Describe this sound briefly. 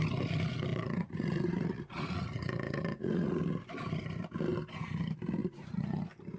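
Jaguar roaring.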